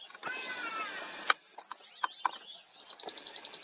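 Outdoor bush ambience with birds calling: a drawn-out call falling slightly in pitch in the first second or so, then a rapid high trill of about a dozen notes near the end.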